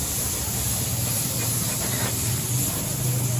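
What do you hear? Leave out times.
Compressed-air paint spray gun hissing as it sprays paint, over a steady low motor hum.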